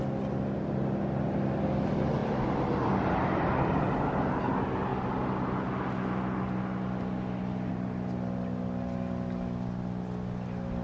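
Federal Signal STH-10 siren sounding a low, steady tone with overtones, late in its 3-minute alert as it winds down. A passing vehicle's rushing noise swells and fades from about one and a half to six and a half seconds in.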